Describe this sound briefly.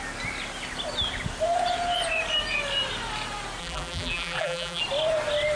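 Tui singing, faint: a scatter of short high chirps and two long whistled notes that slide slowly downward.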